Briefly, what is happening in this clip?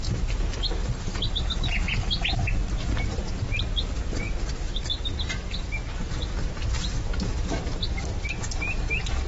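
Baby chicks and other young poultry peeping: scattered short, high chirps in small clusters, over a low steady rumble.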